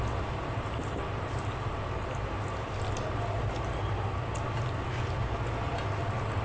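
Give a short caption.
A bare hand mixing and mashing rice with dal on a steel plate: soft wet squishing with scattered small clicks, over a low steady hum.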